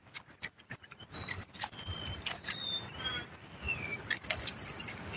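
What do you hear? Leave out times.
Small birds chirping in short high calls over a steady high insect whine.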